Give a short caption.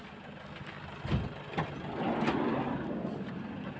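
A passenger van's engine running at low revs with a steady low hum while the van is maneuvered into position.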